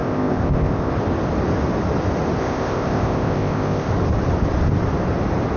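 Strong blizzard wind blowing and buffeting the microphone: a steady rushing noise with a rough, fluttering low rumble.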